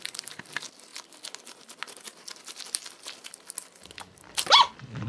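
Homemade stress balls filled with Orbeez water beads being squeezed and kneaded by hand, giving a run of small squishing clicks and crackles. About five seconds in, a loud, drawn-out pitched sound starts and becomes the loudest thing.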